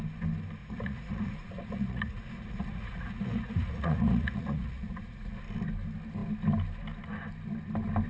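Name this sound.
boat hull water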